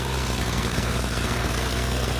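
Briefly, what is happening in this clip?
Two-stroke brush cutter engine being revved in rapid throttle blips.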